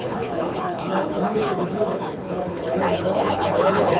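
Indistinct chatter of several people talking at once, with no single voice clear enough to make out words.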